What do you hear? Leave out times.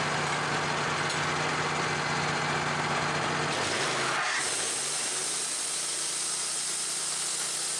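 Wood-Mizer LT15 band sawmill.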